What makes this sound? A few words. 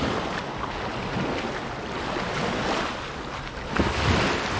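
ocean waves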